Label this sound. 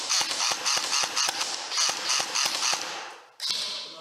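airsoft gun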